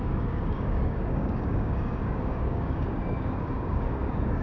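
Wind buffeting the microphone of a camera on a moving bicycle: a steady low rushing noise, with a sudden louder gust near the end.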